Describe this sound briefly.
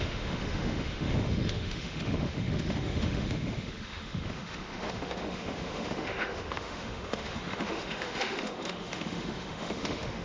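Mountain bike rolling over grass and a dirt trail: a steady rumble of knobby tyres with scattered clicks and rattles from the bike, under wind noise on the microphone.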